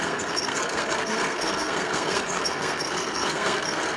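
Track motorcar (railroad speeder) engine running steadily as the car rolls along the rails, with irregular clicks and small high squeaks mixed in.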